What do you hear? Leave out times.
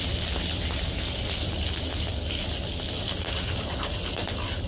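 Wood fire crackling, with scattered sharp pops.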